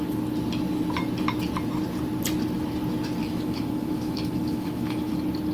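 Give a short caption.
Wet chewing and squishy mouth sounds of someone eating smoked sausage, with scattered light clicks and taps of a wooden spoon in a glass bowl of sauce and on a plate, over a steady low hum.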